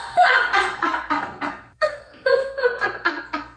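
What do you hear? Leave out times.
Two young women laughing hard in fits of giggles and chuckles.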